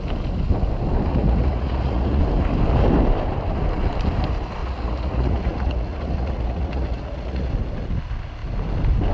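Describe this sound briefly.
Wind buffeting the microphone of a handlebar-mounted camera on a moving mountain bike, over the rumble of the bike's tyres rolling on a dirt trail. The noise swells and dips as the ride goes on.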